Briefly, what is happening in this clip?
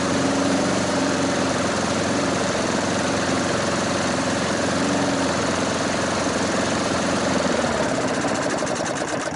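Lawnmower engine pull-started on gasoline with about 15% vegetable oil mixed in: a few short pulls.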